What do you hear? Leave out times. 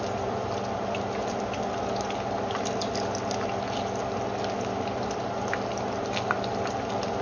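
Egg rolls frying in shallow oil in a frying pan: a steady sizzle and bubbling, with scattered small crackles and pops, over a steady low hum.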